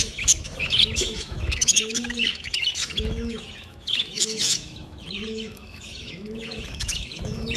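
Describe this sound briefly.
A flock of budgerigars chattering and chirping continuously while feeding.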